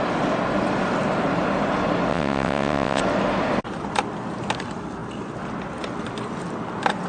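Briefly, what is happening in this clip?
Steady noise of a boat's engine and water rushing past, heard on board a moving harbour boat.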